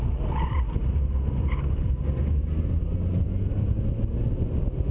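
Mini Cooper S R53's supercharged 1.6-litre four-cylinder engine running steadily, heard through heavy wind and road rumble on an exterior-mounted camera. Two short high squeals come about half a second and just under two seconds in.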